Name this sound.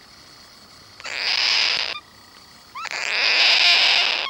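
cockatoo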